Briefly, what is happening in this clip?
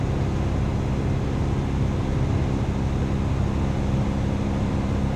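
Light single-engine airplane's piston engine and propeller droning steadily in the cockpit during a climb.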